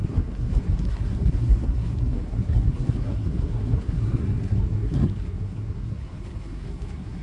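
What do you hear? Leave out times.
A car driving slowly on a wet, rough lane, heard from inside the cabin: a steady low engine and tyre rumble with a few short clicks and knocks.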